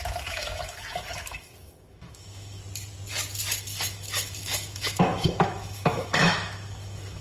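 Water poured from a glass measuring jug into a steel saucepan of vegetables for about two seconds. Then a hand-turned salt mill grinds over the pot in a quick run of short crunching clicks, ending in a few louder knocks.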